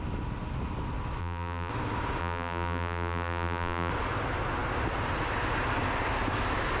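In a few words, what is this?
wind noise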